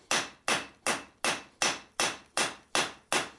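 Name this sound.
hammer on anvil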